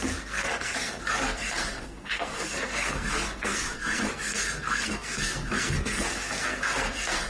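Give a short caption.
Hand sanding along the edges and corners of a planed wooden stick to ease them over, in a quick run of short back-and-forth strokes.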